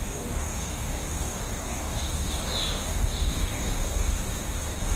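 Wind rumbling on the microphone, with a bird giving a short run of quick, falling chirps in the middle.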